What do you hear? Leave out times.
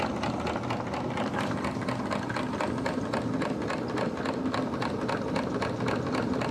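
Four-cylinder model live steam engine running with a rapid, even mechanical beat.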